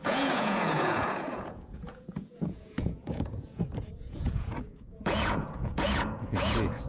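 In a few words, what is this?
electric motor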